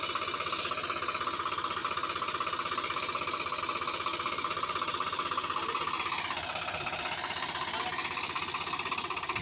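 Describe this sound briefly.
Swaraj 735 XT tractor's three-cylinder diesel engine running steadily under load while the tractor is stuck in sand with a loaded trolley.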